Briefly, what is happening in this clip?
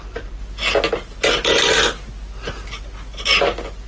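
A cat pawing a stainless steel bowl on a wooden floor, making a string of short scraping rattles.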